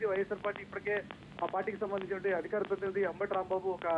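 Speech only: a person talking steadily.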